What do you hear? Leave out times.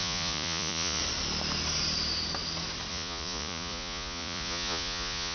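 Cars driving through deep floodwater in heavy rain: a steady rush of spraying water and rain hiss, with a faint engine whine.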